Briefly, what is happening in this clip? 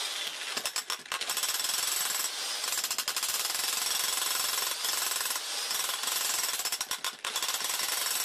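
Steinhaus Pro DH1700 corded electric demolition hammer pounding a chisel bit into a stone boulder.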